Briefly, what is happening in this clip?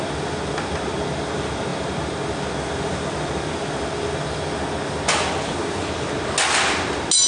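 Steady roar of a glassblowing hot shop's gas-fired furnace and glory hole, with a low hum underneath.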